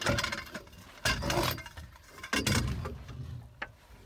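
Fishing gear knocking and clinking against the fittings of a small fishing boat as the net is fetched for a hooked fish: a handful of sharp knocks, two of them loud.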